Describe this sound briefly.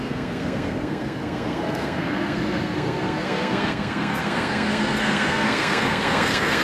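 Westfield racing car engines running on the grid, their pitch wavering.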